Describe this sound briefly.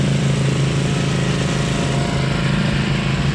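Small gas engines of a Scag V-Ride stand-on mower pushing leaves and a gas backpack leaf blower, running as a steady drone.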